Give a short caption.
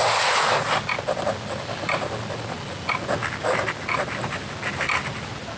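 Pen writing on notebook paper: faint scratching strokes and small ticks.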